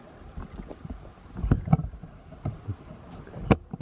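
Footsteps on a dirt forest trail mixed with camera-handling bumps: irregular thumps, a cluster of them about halfway through and the sharpest knock near the end.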